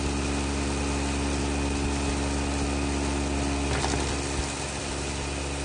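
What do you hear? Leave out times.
Dyson Ball Multifloor upright vacuum running steadily on carpet, sucking up rice, candy and rhinestones, with scattered clicks and rattles as the hard bits are pulled through the head.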